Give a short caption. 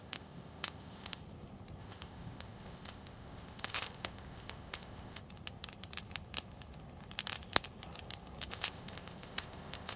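A wedding dress and the dry grass beneath it burning.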